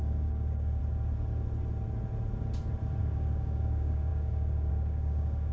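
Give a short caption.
Steady drone of a high-speed passenger ferry's engines: a deep, even hum with several steady tones over it, unchanging throughout.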